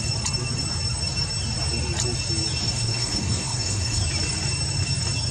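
Steady background noise: a low rumble with thin, steady high-pitched tones over it, broken by two sharp clicks, about half a second and about two seconds in.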